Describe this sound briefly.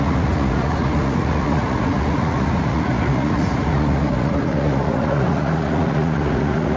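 A Montreal Metro Azur train running through a tunnel on rubber tyres, heard from inside the car as a steady rumble of running noise.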